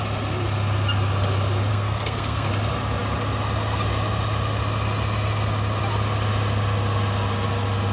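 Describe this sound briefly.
Heavy diesel earthmoving machinery running steadily at a constant engine note.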